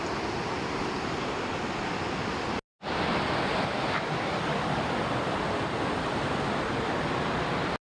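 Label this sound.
river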